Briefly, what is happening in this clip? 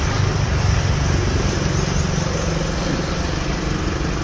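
Steady vehicle running noise: a low engine hum under an even rushing hiss.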